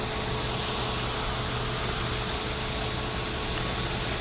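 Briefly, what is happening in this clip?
Steady outdoor ambience of insects trilling high and constant, over a low steady hum.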